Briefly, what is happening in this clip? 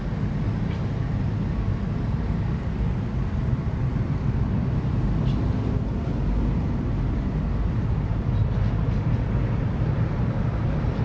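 Heavy diesel engine of an excavator running steadily as it works, a constant low rumble, with a few faint clinks now and then.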